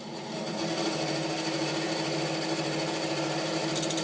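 Delta band saw with a bi-metal blade running, its motor hum rising to speed over the first second and then holding steady. About four seconds in, the blade starts cutting a hammered-flat piece of silverware, adding a high-pitched chattering.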